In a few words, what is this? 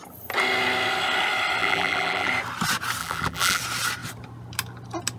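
cutting machine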